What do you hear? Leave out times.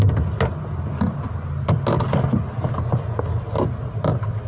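Irregular plastic clicks and knocks as a washing machine's spin-dryer housing is handled and closed back up, over a steady low hum.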